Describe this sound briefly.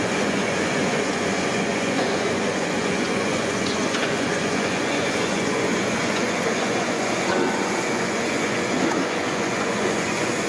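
Hot oil sizzling steadily in iron kadais as pieces of chicken deep-fry, a continuous frying hiss with a few faint ticks.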